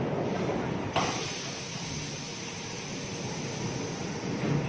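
Large 50 kW slide-way high-frequency welding machine with a steady hiss that starts suddenly about a second in, over a lower background machine noise.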